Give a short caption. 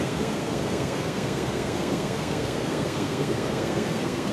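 Shallow stream flowing over rocks: a steady rush of water.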